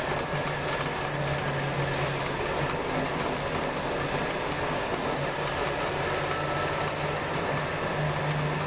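Scania K280UB city bus heard from inside the cabin on the move: its rear-mounted 9.3-litre inline five-cylinder turbo diesel running with a steady low hum, over road noise and rattling from the bus interior.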